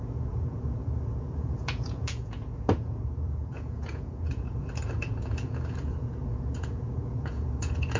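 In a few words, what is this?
tapping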